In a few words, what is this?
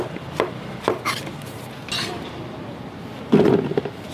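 knife chopping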